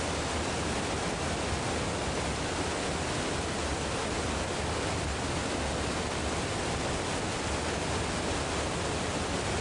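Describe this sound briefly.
Irrigation water pouring over the concrete notched weirs of a flow-dividing works and splashing into the channel below: a steady rush of falling water.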